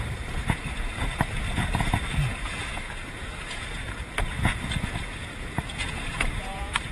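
Paddlers stroking from an inflatable whitewater raft: paddles splashing and knocking now and then against the raft and shafts over rushing river water, with a low rumble of wind on the camera's microphone.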